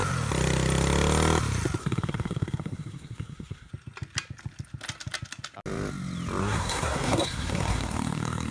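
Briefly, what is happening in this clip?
Small Honda mini dirt bike engine revving.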